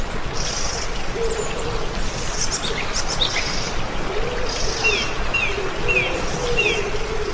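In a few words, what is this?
pouring liquid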